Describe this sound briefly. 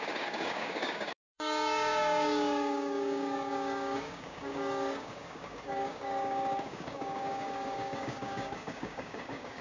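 A locomotive horn sounding a multi-note chord in a series of long and short blasts. It gives way to the steady rumble and clatter of a train running on the rails, which slowly fades.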